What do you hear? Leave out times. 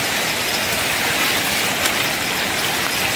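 Steady rushing of a swollen, muddy river in flood.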